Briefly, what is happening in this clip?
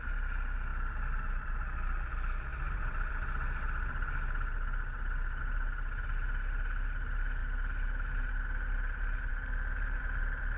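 Steady rush of wind and engine drone from a motorcycle riding at road speed, heard from a camera mounted on the bike.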